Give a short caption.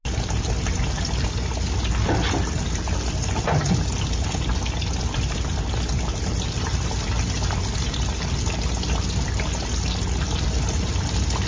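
Catfish frying in hot oil.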